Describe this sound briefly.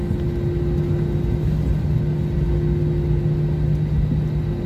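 Steady cabin drone of an airliner on the ground: a low rumble from the engines and air system, with a steady hum.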